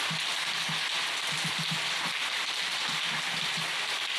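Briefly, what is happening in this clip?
Steady rain falling, with many individual drops ticking close by over an even hiss.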